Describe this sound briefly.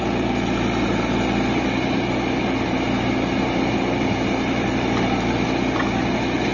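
JCB 3DX backhoe loader's diesel engine running steadily under load while the backhoe arm dumps soil and swings back to dig.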